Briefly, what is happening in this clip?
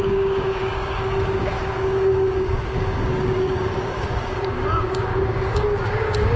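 Wind rushing over an action camera's microphone while cycling along a road.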